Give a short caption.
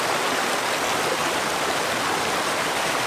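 Shallow rocky stream rushing and churning over stones: a steady, unbroken rush of water.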